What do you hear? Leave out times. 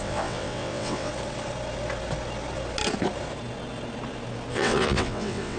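Food-prep handling noises on a cutting board: a few sharp knocks and clatter.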